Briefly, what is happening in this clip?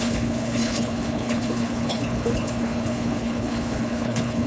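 Soaked, damp rice being tipped and pushed by hand out of a clear plastic container into a dry non-stick wok: a soft, wet patter of grains with light ticks, over a steady low hum.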